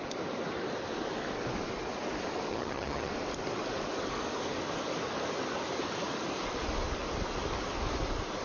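Steady rush of a fast mountain river pouring over a white-water riffle, with a brief low rumble about six and a half seconds in.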